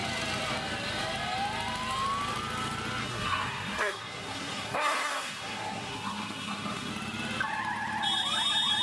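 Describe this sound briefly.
A wailing siren.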